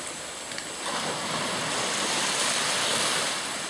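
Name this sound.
waves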